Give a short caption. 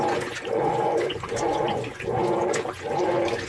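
Whirlpool Cabrio top-load washer agitating a load in deep water.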